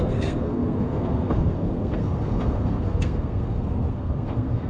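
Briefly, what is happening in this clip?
Cars driving over the bridge's open steel grid deck, a steady low rumble, with a few faint clicks over it.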